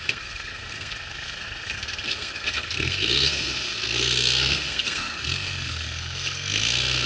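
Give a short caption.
Lifted Toyota pickup trucks' engines working at low speed over a rock field, the revs rising and falling in uneven surges, with rocks crunching and scraping under the tyres.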